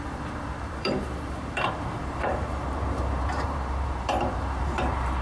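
Five sharp metallic clicks at uneven spacing as a wrench works the adjusting nuts on a band sawmill's blade guide roller, loosening the top nut and tightening the bottom one to level the roller.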